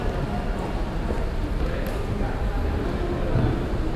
cologne, neumarkt, sparkasse hauptfiliale
morgens - gang durch foyer mit geldautomaten und auszugdruckern durch hauphalle mit beratungsschaltern und kleinem brunnen
soundmap nrw - social ambiences - sound in public spaces - in & outdoor nearfield recordings